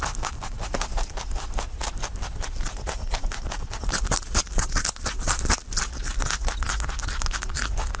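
A rabbit nibbling and crunching a baby carrot close to a microphone: a fast, unbroken run of small crisp crunches.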